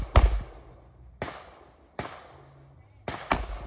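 Pistol shots in a practical shooting stage: about six shots, irregularly spaced. A quick pair comes first, then two single shots about a second apart, then another quick pair. Each shot rings out briefly.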